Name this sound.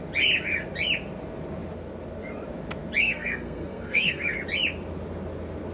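cockatiel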